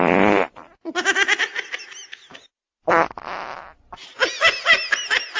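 Two farts: a long buzzy one near the start and a shorter one about three seconds in, each followed by bursts of laughter.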